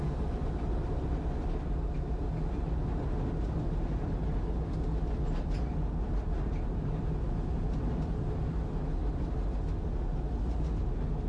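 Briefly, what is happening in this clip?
1972 Leyland Mini Van's 1.0-litre engine on a single SU carburettor, running steadily under way, heard from inside the cabin with road noise.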